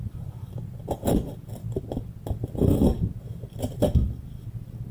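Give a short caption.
Cardboard case of sealed hobby boxes being opened and unpacked by hand: scattered knocks as boxes are set down and stacked.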